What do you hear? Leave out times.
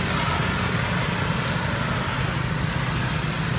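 A steady, low mechanical hum that holds an even pitch throughout, with a faint hiss above it.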